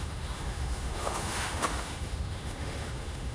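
Wind rumbling on the microphone, with a few short bird chirps and a single brief click about one and a half seconds in.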